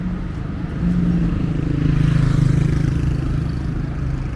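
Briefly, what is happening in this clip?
Street traffic.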